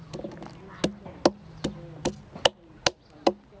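Wooden pestle pounding in a mortar: steady, evenly spaced knocks about two and a half times a second, starting about a second in after a few lighter taps.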